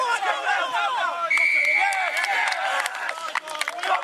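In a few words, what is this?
shouting crowd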